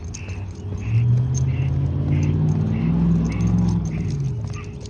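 A car passing, its engine hum swelling about a second in, holding, then fading away near the end. Behind it runs a light, regular ticking about twice a second.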